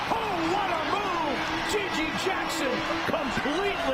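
Basketball game broadcast audio playing at low volume: arena crowd noise with commentators talking and short squeaky glides from the court throughout.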